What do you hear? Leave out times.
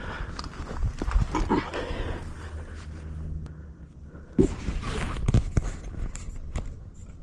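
Footsteps over rocky ground with dry scrub brushing and rustling against clothing and gear.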